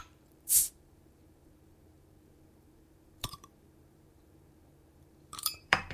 Me opening a bottle.
beer, beverage, bottle, cap, carbonated, drink, fizz, fizzy, open, opening, soda